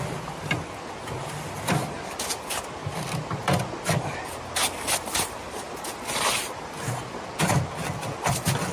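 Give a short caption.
Small sheet-metal wood stove being assembled by hand: irregular metal clanks, clicks and knocks as its legs and chimney pipe are fitted, with clusters of dull thumps.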